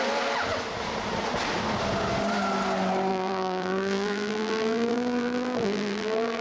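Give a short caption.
Mitsubishi Lancer Evo IX hill-climb car's turbocharged 2.0-litre four-cylinder engine under hard acceleration. Its pitch climbs and drops again and again as it goes through the gear changes.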